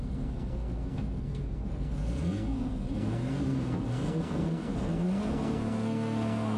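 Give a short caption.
Vintage racing car engines revving up and down, heard from inside the cockpit, with the pitch climbing and dropping repeatedly.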